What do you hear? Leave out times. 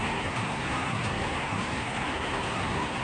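Steady rain falling, an even, unbroken patter.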